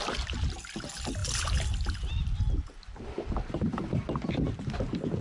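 Irregular knocks, taps and splashing in and against a kayak as a hooked traíra is brought aboard.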